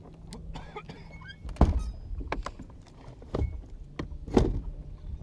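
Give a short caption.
Bow-mounted electric trolling motor humming steadily.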